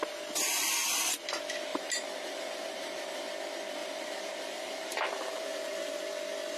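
Electric drill with a flat-bottomed boring bit cutting into wood in two short bursts, the second lasting under a second. After that, a few sharp clicks and knocks over a steady hum.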